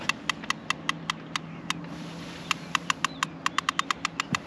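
Fishing reel clicking in sharp, rapid ticks while a big catfish is being played on a bent rod. There are two runs, about five ticks a second, then a short pause and a faster run.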